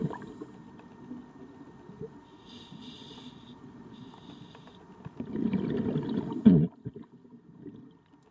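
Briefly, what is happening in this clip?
Scuba diver breathing through a regulator underwater: a hiss on each inhale.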